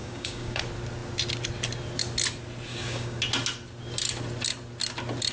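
Socket ratchet wrench clicking in short irregular runs as it is swung back and forth, tightening the crankcase oil drain plug on a Harley-Davidson Street Glide Special.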